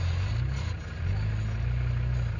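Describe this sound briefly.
Engine of an off-road SUV working up a steep dirt bank.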